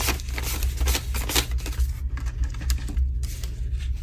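Paper dollar bills rustling and crinkling as they are counted out by hand, in a string of short, irregular paper sounds.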